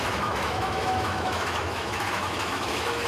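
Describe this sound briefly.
Big Thunder Mountain Railroad mine-train roller coaster running along its track: a steady rumble and rattle of the train in motion.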